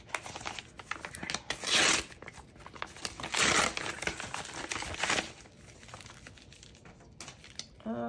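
Packaging being handled, crinkled and torn open by hand, in irregular rustles with two louder rips about one and a half and three and a half seconds in.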